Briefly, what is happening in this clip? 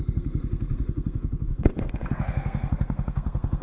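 Suzuki motorcycle engine idling with an even, rapid putter.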